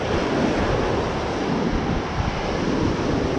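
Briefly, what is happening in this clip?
Ocean surf washing onto a sandy beach, swelling and easing several times, over wind buffeting the microphone.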